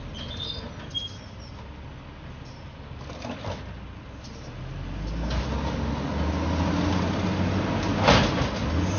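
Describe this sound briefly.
WhiteGMC side-loader garbage truck's natural-gas engine running and revving up and down as the truck works the curb.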